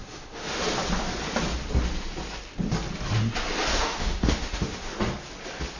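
Cardboard box and packing material rustling and scraping as a new tractor radiator is pulled out of its box, with a few short knocks as it is handled and set down on a cart.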